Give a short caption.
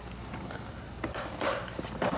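Toy packaging being worked open by hand: about six sharp clicks and snaps at uneven intervals, with faint rustling between them.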